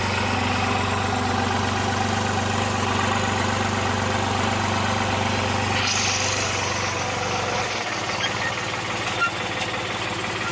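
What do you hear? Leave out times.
Diesel farm tractor engine idling steadily.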